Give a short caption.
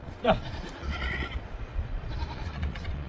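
Goats bleating a few short times.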